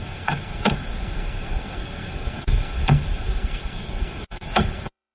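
Limpkin's bill pecking the trail camera's case: four sharp knocks in quick succession, then two more spaced a couple of seconds apart, after which the sound cuts off abruptly.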